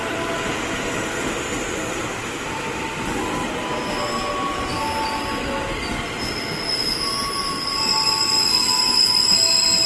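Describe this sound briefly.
A KRL electric commuter train runs into the station and along the platform, slowing.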